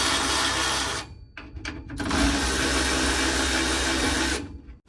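A power tool runs hard in two bursts of about two seconds each, with a short pause between them, as the truck's old exhaust is being taken off.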